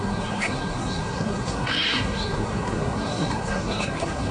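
High-pitched animal calls: scattered short chirps, and one louder, short squealing call about one and a half seconds in, over a steady outdoor hiss.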